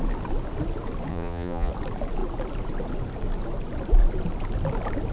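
River water running and lapping along the bank, an even grainy rush of water with a brief low rumble of wind on the microphone about four seconds in.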